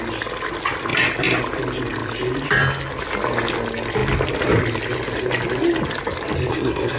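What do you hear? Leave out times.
Raw potato chunks being stirred into a pot of lamb curry with a silicone spatula: wet sloshing of the sauce.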